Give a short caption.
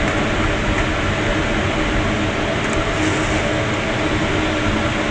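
Steady hum of running crematorium machinery: an even, fan-like rush with a couple of low steady tones, and a few faint clicks.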